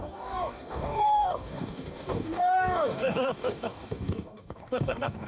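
Children's voices calling out and squealing, with rapid laughter about halfway through and again near the end.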